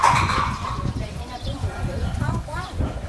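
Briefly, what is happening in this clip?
Background voices of people talking outdoors, over irregular low thumps and rumble.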